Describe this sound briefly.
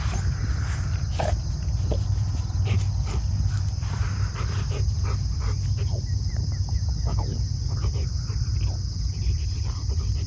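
Rottweiler sniffing around in grass and panting.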